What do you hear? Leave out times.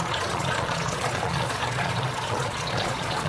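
Small tabletop cascade fountain running: water spilling from its two spouts into the basin below, a steady trickle.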